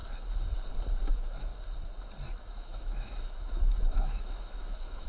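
Whitewater rapids rushing and splashing around a kayak as the paddler takes strokes, with a heavy low rumble on the microphone; the loudest splash comes about three and a half seconds in.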